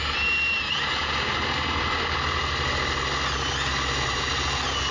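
Cordless drill running steadily, boring a new hole through the heat pump's sheet-metal panel; its motor whine shifts pitch a few times and cuts off near the end.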